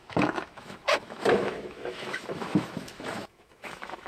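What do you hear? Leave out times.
Handling noise as a hard-shell rooftop tent on a vehicle roof is opened and set up: irregular knocks and clicks from the shell and its frame, with the rustle of tent fabric and bedding.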